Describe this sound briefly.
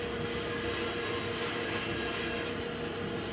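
Vertical bandsaw running steadily with a constant hum while its blade cuts a wooden board.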